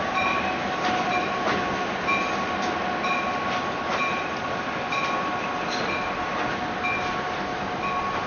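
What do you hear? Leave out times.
Conrail diesel locomotive rolling past with its bell ringing in a steady, even rhythm and its wheels clicking over the rail joints. The sound fades as the locomotive moves away.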